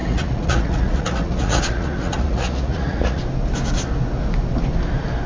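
Felt-tip Sharpie marker writing on paper: a run of short, faint scratchy strokes as a word is written out.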